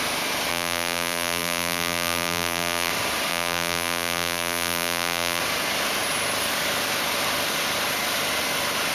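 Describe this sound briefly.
Heavy-haulage truck's diesel engine running steadily at an even level, with no sudden changes.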